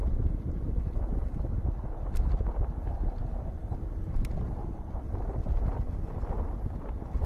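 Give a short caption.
Steady wind noise buffeting the microphone of a camera carried on a moving e-mountain bike, heaviest in the low end.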